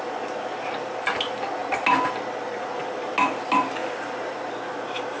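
A long-handled dish brush scrubbing inside a blender jar partly filled with water, with a few sharp knocks of the brush against the jar, the loudest about two and three seconds in. A steady low hum runs underneath.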